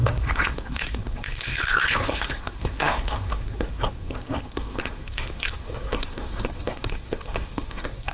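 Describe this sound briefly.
Close-miked mouth sounds of someone eating balut (boiled fertilised duck egg) from a spoon.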